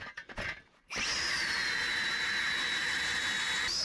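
Ice auger powered by a cordless drill, running for about three seconds. Its high whine sags slightly as it bites into the ice, then jumps higher near the end as the load comes off.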